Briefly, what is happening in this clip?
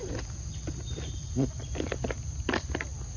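Outdoor ambience: a steady high-pitched insect drone over a low rumble.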